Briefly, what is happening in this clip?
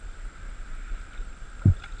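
Water lapping and splashing close around an angler wading in saltwater.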